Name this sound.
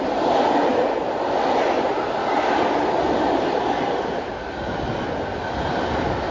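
freight train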